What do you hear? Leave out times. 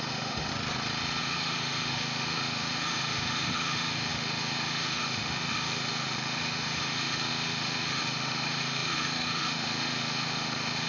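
Small gas engine of a hydraulic log splitter running steadily while firewood is split.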